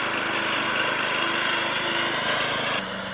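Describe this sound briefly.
Small riding-mower engines running.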